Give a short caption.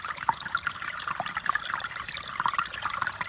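Shallow, rocky brook trickling and babbling over stones in a steady, even flow.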